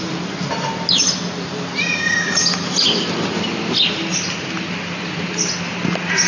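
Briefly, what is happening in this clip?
Cats meowing a few times while eating, with frequent short high chirps from small birds and a faint steady low hum underneath.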